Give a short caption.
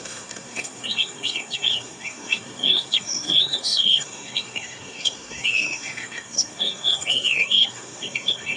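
Oriental magpie-robins singing.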